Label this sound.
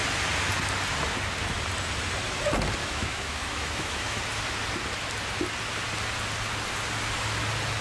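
rain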